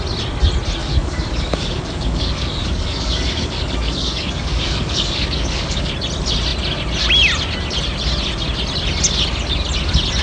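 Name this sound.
birds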